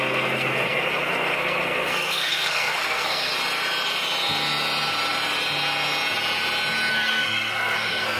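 Lucas Mill swing-blade sawmill running, its circular blade sawing lengthwise through a log as the carriage is pushed along; the sound changes character about two seconds in.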